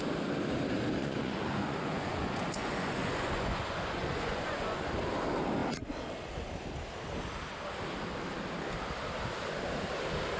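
Ocean surf and wind buffeting the microphone as a steady rushing noise, with one sharp knock about five and a half seconds in.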